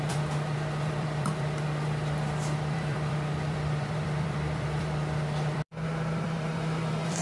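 Steady low electrical hum with a hiss of background noise, and a few faint ticks from small phone parts being handled. The sound cuts out for an instant about five and a half seconds in, then the hum carries on.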